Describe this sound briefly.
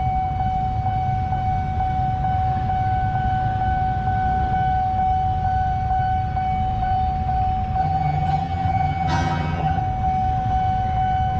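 Railway level-crossing warning siren of the Nippon Signal type sounding one steady high tone, warning of an approaching train, over the low rumble of idling motorcycle engines.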